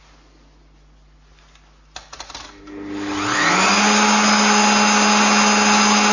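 Electric household meat grinder with a sausage-stuffing tube switched on: a few clicks, then the motor runs up to speed with a rising hum about two and a half seconds in and keeps running steadily.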